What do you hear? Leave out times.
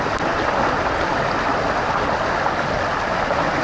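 Shallow rocky stream rushing steadily over stones.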